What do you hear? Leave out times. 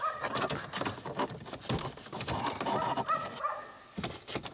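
Plastic dashboard trim panel being pulled loose from its clips by hand: irregular clicks, knocks and creaks of plastic, with a few louder creaking spells.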